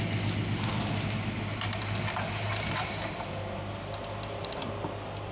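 Scattered light clicks and taps of a black metal bracket and small hardware being handled as a nut is threaded onto a bolt by hand, over a steady low hum.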